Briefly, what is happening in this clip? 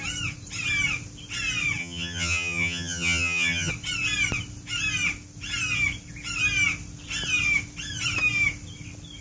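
Hawks squawking.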